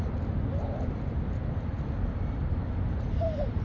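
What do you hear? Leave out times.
Steady low rumble of outdoor city ambience.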